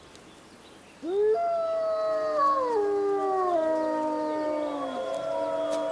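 Gray wolves howling in chorus. Starting about a second in, several overlapping howls swoop up, then slide down in steps and hold at different pitches.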